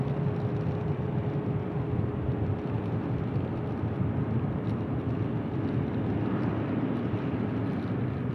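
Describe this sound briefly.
Airbus A330-200F freighter's twin jet engines running, a steady loud rush of noise with a thin whine held nearly level and sagging slightly in pitch.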